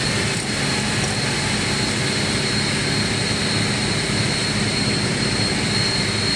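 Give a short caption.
Steady drone of running heavy machinery: a constant low hum under an even noise, with a thin steady high whine.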